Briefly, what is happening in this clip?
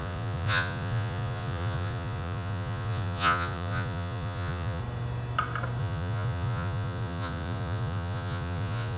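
Irregular sharp metallic clicks and clinks, about eight in all, as lug bolts are handled and threaded by hand into the Power King tractor's rear wheel hub. A steady low hum runs underneath.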